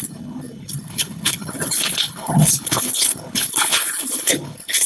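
Swedish fire log burning under a pan of water: irregular sharp crackles and pops from the wood over a faint low hum.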